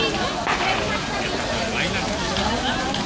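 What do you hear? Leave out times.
Background chatter of people talking in Spanish near the camera.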